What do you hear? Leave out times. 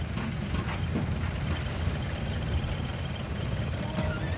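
Jeep's engine idling with a steady low rumble.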